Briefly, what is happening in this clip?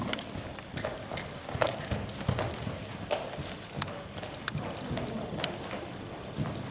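Hoofbeats of a horse cantering on a lunge line over the sand footing of an indoor arena: an uneven run of low thuds with scattered sharp clicks.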